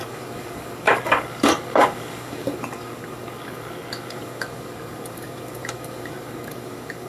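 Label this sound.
handling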